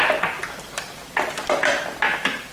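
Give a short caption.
Multimeter probe tips tapping and scraping on the terminals of old diesel glow plugs, with the loose steel glow plugs clinking against each other, during a resistance check: an irregular run of sharp metallic clicks and clinks.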